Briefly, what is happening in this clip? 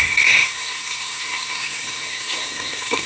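Chicken, onion and ginger-garlic sizzling in oil in a metal pot while a spatula stirs them, with a steady faint sizzle.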